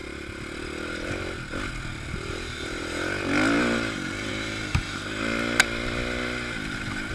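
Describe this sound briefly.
Dirt bike engine running under the rider, its pitch rising and falling as it is revved along a rough trail.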